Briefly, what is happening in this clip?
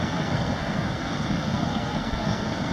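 Steady rushing outdoor background noise, even throughout, with no distinct bird calls or splashes standing out.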